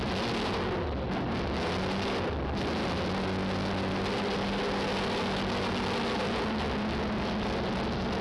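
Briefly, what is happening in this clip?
TC2000 touring-car engines running hard on the circuit, a continuous loud engine noise with pitch sweeps as cars pass, loud enough to saturate the recording.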